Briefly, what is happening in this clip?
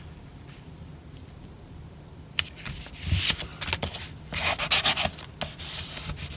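Hands pressing and rubbing glued paper strips down onto a cardstock card front, with light paper rustling and small taps.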